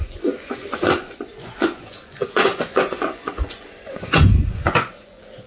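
Plastic clicks and knocks of a Thermomix mixing-bowl lid being put on and its measuring cup fitted in: a string of short, sharp taps, with a duller thump a little after four seconds in.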